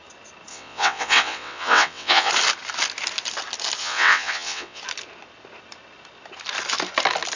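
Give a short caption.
Clear plastic bag crinkling and rustling in three bouts as a camera lens is unwrapped from it by hand; the last bout is the longest and loudest.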